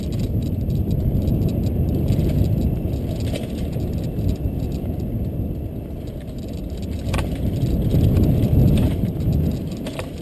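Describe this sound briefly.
Mountain bike ridden fast down a dirt forest trail: a steady low rumble of the ride, swelling and easing with speed, with the bike rattling and a few sharp knocks.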